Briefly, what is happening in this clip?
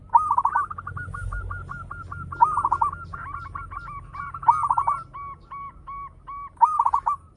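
Zebra doves (perkutut) singing.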